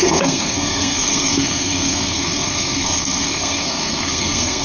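Rui fish frying in oil in a pan covered with a glass lid: a steady sizzle, with one light knock of the lid near the start.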